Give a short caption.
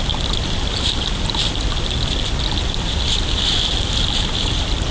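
Steady hiss, brightest in a high band, with faint irregular ticks throughout, as picked up by a trail camera's built-in microphone; nothing from the deer stands out.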